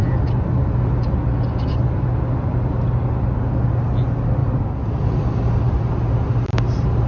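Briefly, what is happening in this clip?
Motor vehicle running: a steady low engine hum over road rumble, unchanging throughout.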